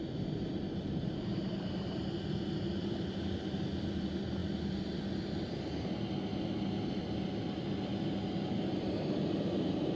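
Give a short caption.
Boeing 777 jet engines at takeoff power heard from inside the cabin through the takeoff roll, lift-off and climb.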